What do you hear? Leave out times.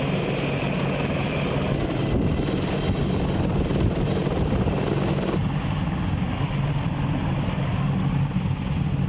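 AH-64 Apache attack helicopters running, with the steady tone of their twin turboshaft engines under the noise of the main rotor.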